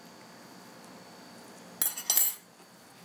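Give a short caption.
A utensil clinking against a glass bowl.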